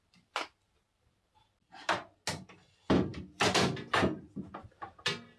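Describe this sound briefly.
Sharp clicks, knocks and light rattles as a plastic LED grow-light bar is handled against the metal frame and glass shelf of a display cabinet. A few single knocks come first.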